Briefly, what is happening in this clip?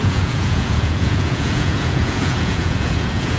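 Double-stack intermodal freight cars rolling past on the track: a steady, loud rumble of steel wheels on rail.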